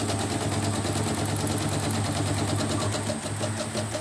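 CNY E900 portable embroidery machine stitching, with rapid even needle-bar clicks (about eight a second) over a steady motor hum. It is a test run after repair, and the machine is running smoothly without any trouble.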